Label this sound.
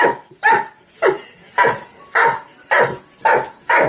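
dog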